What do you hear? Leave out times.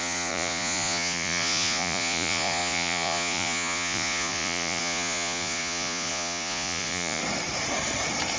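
High-pressure washer jet spraying water against a truck's steel tipper body, wheels and chassis.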